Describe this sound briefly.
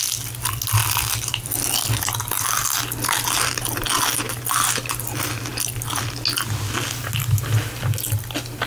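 Close-miked crunching and chewing of a Jollibee peach mango pie's crispy crust.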